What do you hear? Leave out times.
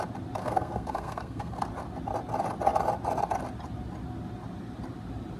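SK Eagle 3748-700KV brushless outrunner motor turned by hand, grinding and scraping in several short uneven bursts: a magnet has broken loose and rubs inside the motor can.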